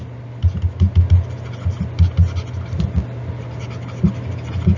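A stylus writing on a tablet: irregular soft taps and scratches of handwriting strokes, over a steady low hum.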